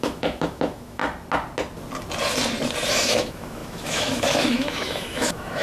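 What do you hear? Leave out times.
Crispy deep-fried chicken leg crunching as it is bitten into.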